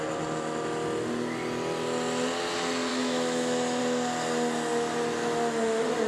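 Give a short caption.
Dodge Ram diesel pickup pulling a sled at full throttle.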